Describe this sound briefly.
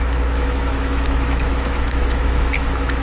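Tortoiseshell cat eating wet food from a paper bowl: a steady run of small, irregular chewing clicks and smacks, over a steady low hum.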